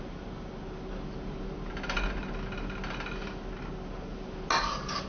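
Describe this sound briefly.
A spoon scooping muffin batter into a dark metal muffin tin: faint scraping.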